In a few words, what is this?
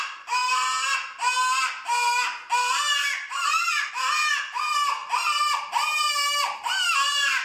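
predator call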